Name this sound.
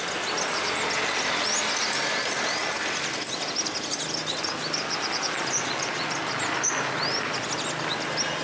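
bird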